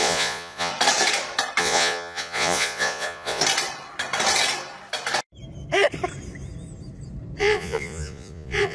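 A stainless steel dog bowl clattering and scraping over brick paving as a small dog shoves it along, for about six seconds. It stops suddenly, and then come several short rising-and-falling whines from a husky.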